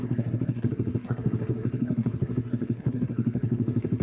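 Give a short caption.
Small racing motorcycle engine running steadily at idle.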